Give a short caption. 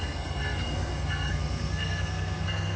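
Metra F59PHI diesel locomotive, its 12-cylinder EMD 710 engine running, approaching with bilevel commuter cars rolling on the rails. Steady high-pitched tones sit over the engine and rail noise, which grow louder.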